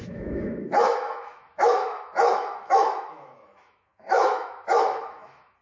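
A low rumbling noise for about a second, then a Black Russian Terrier barks seven times in short, uneven groups: alert barking at a masked stranger at the window.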